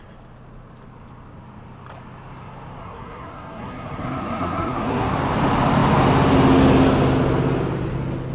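A motor vehicle drives past, its engine and tyre noise growing louder to a peak about six and a half seconds in, then fading.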